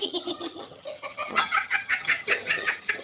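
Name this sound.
laughter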